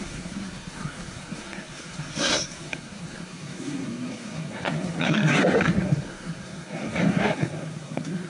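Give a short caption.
Wind buffeting the microphone in irregular low gusts, over footsteps and rustling on a leaf-littered path.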